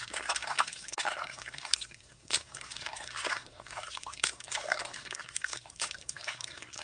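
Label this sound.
water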